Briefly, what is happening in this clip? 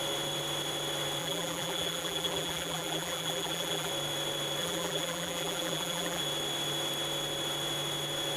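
Mazak CNC lathe cutting under program control: a steady machine hum and a high spindle-drive whine over the hiss of coolant spray, unchanging throughout.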